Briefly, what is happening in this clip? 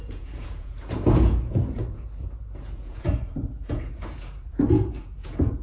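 A run of knocks and thuds as a person steps on and off a Ford Bronco's DV8 OE Plus side step and opens the rear door.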